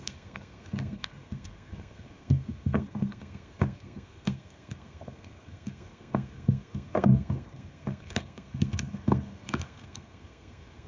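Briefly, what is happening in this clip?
A sheet of origami paper being folded and creased by hand on a table: scattered soft crinkles, taps and clicks.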